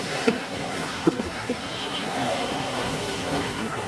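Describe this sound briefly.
Running noise of an express train's coaches heard from an open carriage door.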